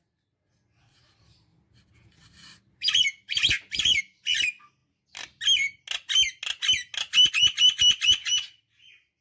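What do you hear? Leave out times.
Common myna singing in five bouts of rapid, harsh repeated notes.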